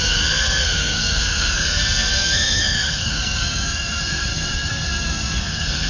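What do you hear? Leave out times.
Tank95-HD 2-inch FPV quadcopter's brushless motors and propellers whining steadily, the pitch wavering up and down with throttle.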